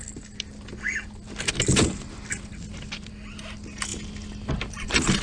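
Baitcasting reel being cranked and a fishing rod handled in a kayak: a metallic clinking and a few sharp knocks, the loudest about one and a half seconds in and a cluster near the end, over a steady low hum.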